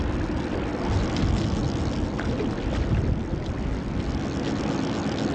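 Wind buffeting the microphone over choppy lake water lapping close by: an even rushing noise with a gusty low rumble.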